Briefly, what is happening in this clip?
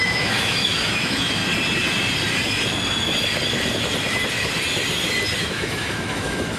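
Steel wheels of a Herzog welded-rail train's loaded flatcars rolling past on jointed track, with high-pitched squealing from the wheels as the cars round a curve.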